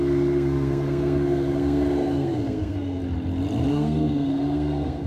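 Lamborghini Murciélago V12 engine revving as the car pulls away: revs held level for a couple of seconds, dropping, then rising and holding again, fading as the car moves off near the end.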